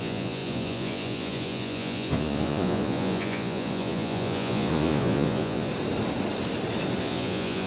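Wall pieces made of matchsticks burning: a steady, dense crackling and fizzing as the match heads catch and burn.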